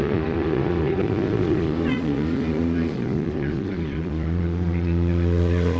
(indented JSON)
{
  "title": "Brands Hatch Circuits Ltd, Brands Hatch Road, Fawkham, Longfield, United Kingdom - World Superbikes 2000 ... Superpole ...",
  "date": "2000-08-05 16:00:00",
  "description": "World Superbikes 2000 ... Superpole ... part one ... one point stereo mic to minidisk ...",
  "latitude": "51.36",
  "longitude": "0.26",
  "altitude": "139",
  "timezone": "GMT+1"
}